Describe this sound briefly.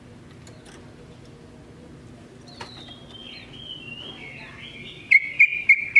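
Male greater green leafbird (cucak ijo) singing.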